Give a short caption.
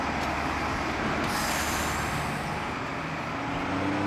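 School bus engine running as the bus pulls away.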